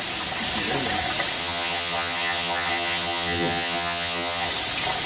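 Kitchen faucet running steadily, its stream splashing onto a conure's feathers and into the sink, with a constant hiss.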